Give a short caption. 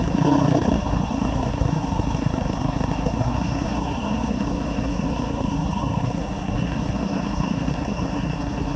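2024 Yamaha YZ250F dirt bike's single-cylinder four-stroke engine running at a steady, even pace as the bike is ridden along.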